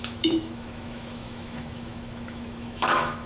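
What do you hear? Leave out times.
A TV being switched over with its remote.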